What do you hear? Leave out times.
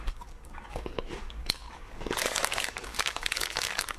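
Close crunching and chewing of small crisp coarse-grain mini cookies, bite after bite.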